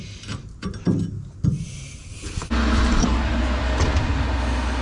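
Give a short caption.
Rusty steel offcut being handled and worked by hand, with irregular scrapes and clicks.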